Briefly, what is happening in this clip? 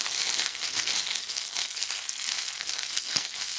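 Clear plastic bag crinkling as it is handled around a small zippered carrying case.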